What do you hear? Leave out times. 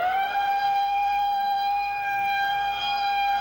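A loud, siren-like pitched tone with many overtones. A high steady tone.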